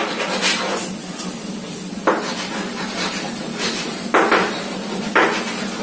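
Chalk writing on a blackboard: a faint scratching of the strokes, with several short sharp taps as the chalk strikes the board.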